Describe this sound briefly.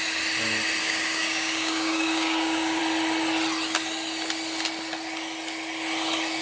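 Electric heat gun running: a steady hum from its fan motor under a rush of hot air.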